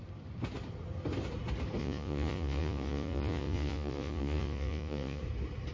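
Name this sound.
train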